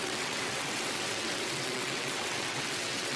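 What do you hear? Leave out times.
Rotary floor scrubber running steadily, its brush scrubbing a wet, foamy rug: a constant motor hum with a steady tone over a wash of swishing scrub noise.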